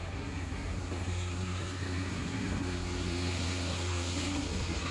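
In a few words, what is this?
traffic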